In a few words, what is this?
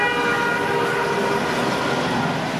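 traffic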